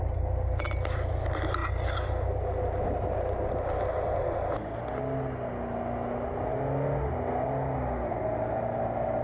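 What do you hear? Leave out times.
Lada Niva engine labouring in low gear as it climbs a muddy slope.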